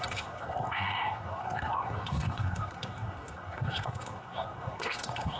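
A thin stream of well water running from a hose and splashing into cupped hands and onto the ground, with irregular sharp splashes and drips as the water is scooped up to the face and mouth. A louder splash comes about a second in.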